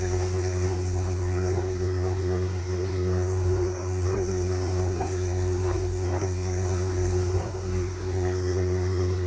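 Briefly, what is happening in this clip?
Small outboard motor driving an inflatable boat along.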